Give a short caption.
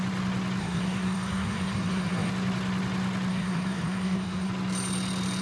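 Diesel generator set running steadily at constant speed on diesel fuel alone, a loud even engine hum with a strong low tone.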